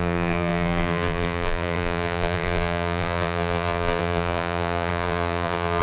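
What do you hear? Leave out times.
Triumph Street Triple RS's 765 cc inline-three running through a brand-new Arrow exhaust, accelerating up through the gears. The engine note climbs, drops sharply at each of several upshifts, and holds steady at cruising revs between pulls.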